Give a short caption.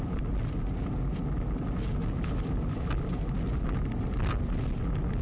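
Heavy wind rushing and buffeting over an action camera's microphone while riding at speed, with a few sharp clicks scattered through it.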